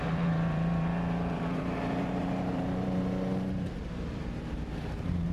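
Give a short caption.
1953 Lancia Aurelia B20 GT's V6 engine heard from inside the cabin, pulling hard. The revs climb and drop again and again as it accelerates, changes gear and eases off for bends.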